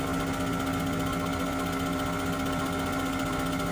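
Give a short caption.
Hydraulic press's pump and motor running with a steady drone as the ram presses down.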